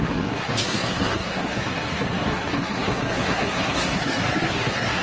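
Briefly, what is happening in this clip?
Santa Fe diesel locomotives running downgrade in dynamic braking, heard from a car pacing alongside: a steady roar from the units and the moving car.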